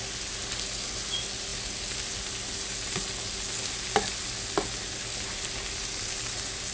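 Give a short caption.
Shrimp and garlic sizzling in melted butter in a frying pan, a steady hiss, with a few clicks of a plastic spatula stirring against the pan.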